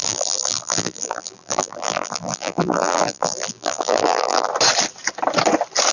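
Foil Panini Prizm football card packs crinkling and rustling as they are pulled out of the box and handled in a stack, a dense run of irregular crackles.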